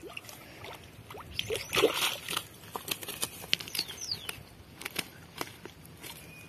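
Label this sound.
water splash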